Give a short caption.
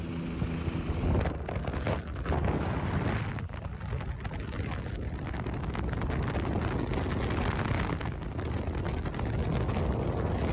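Helicopter overhead, heard from a person hanging beneath it on a long line: a steady rotor and engine drone with a low hum.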